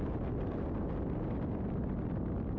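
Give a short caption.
Steady loud rushing noise of a moving vehicle, with wind buffeting the microphone.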